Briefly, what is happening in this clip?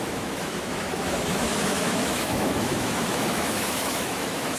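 Sea surf breaking and washing over boulders on a rocky shore, a continuous rushing that swells and eases with each wave.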